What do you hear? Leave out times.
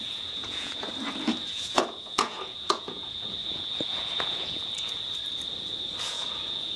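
Steady, high-pitched chirring of insects, unbroken throughout, with scattered sharp clicks and knocks of objects being handled over it.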